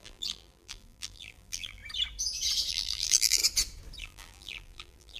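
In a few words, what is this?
budgerigar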